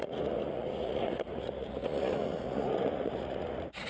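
Skateboard wheels rolling over concrete, a steady rumble broken by a few sharp clicks.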